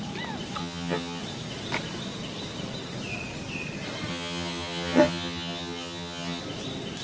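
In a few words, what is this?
insect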